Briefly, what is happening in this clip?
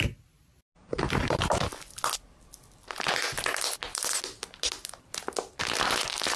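Slime being pressed and squeezed by hand.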